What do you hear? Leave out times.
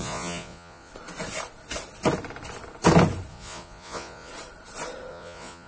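Wooden spatula stirring and scraping semolina as it roasts in a non-stick frying pan, in irregular short strokes.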